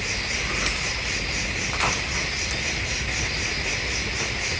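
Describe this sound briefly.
Night insects, crickets by the sound of it, chirping in a steady, pulsing chorus, with a couple of faint taps.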